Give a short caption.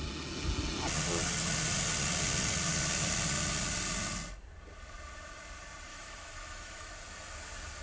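Hooded cobra hissing in long exhalations.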